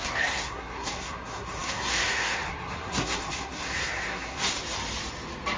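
Broom sweeping a floor: scratchy swishing strokes, with one sharp knock about three seconds in.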